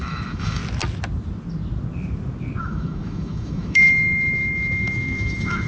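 A single sharp click about a second in. About three and a half seconds in, a steady high-pitched single tone starts suddenly and holds, over a faint low hum.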